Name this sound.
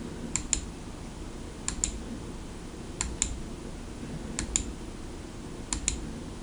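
clicking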